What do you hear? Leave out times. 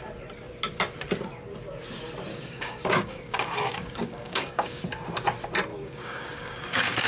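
Irregular clicks, clinks and rustling of small hard objects being handled close to the microphone, with a faint steady hum underneath.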